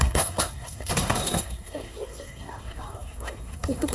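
Three quick sharp knocks about a fifth of a second apart, then a short rattling clatter about a second in, followed by faint talk.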